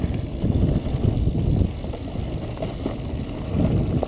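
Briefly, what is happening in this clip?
Mountain bike descending a chunky dirt trail: wind buffeting the microphone, with tyre roar and scattered knocks and rattles from the bike over rough ground.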